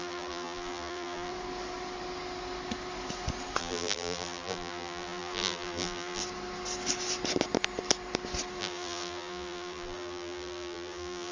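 A steady mechanical hum with a constant tone, with scattered clicks and knocks, the loudest a cluster about seven and a half seconds in.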